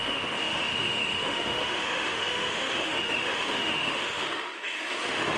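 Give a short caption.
Craftsman battery-powered electric chainsaw cutting a block of seasoned sugar maple down into fine chips and sawdust, its motor whining steadily.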